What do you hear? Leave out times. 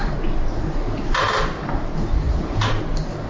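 Chopsticks and tableware clicking during a meal: a few soft, scattered clicks.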